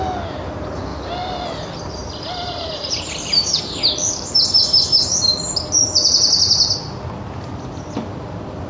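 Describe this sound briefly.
Birds calling.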